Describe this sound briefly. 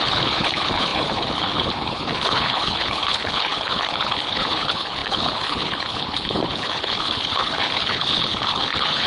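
Mountain bike rolling fast down a loose gravel and dirt track: tyres crunching over stones with a continuous crackle of small knocks and rattles, under wind noise and a steady high hiss.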